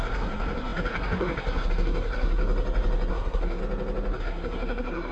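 Hydraulic breaker on an excavator hammering concrete in rapid, continuous blows, heard from inside the cab over the diesel engine running under load. It starts abruptly.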